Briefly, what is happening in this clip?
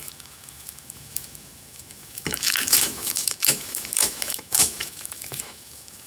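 Hands squishing, stretching and kneading glossy slime mixed with sequins and glitter: bursts of crackling with sharp clicks, separated by short pauses.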